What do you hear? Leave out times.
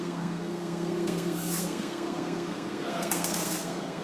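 Arc welding at a metal stand.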